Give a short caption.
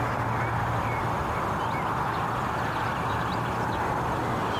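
Open countryside ambience: a steady background rush with a low engine drone that shifts in pitch a couple of times, likely from passing aircraft or traffic, and faint high bird chirps scattered throughout.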